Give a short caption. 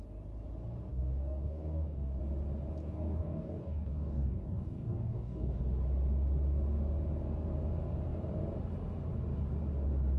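A car's engine and road noise heard from inside the cabin.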